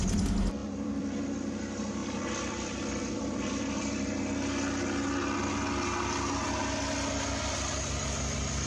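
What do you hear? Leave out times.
Mini ultralight trike's Briggs & Stratton engine and propeller running at a steady pitch.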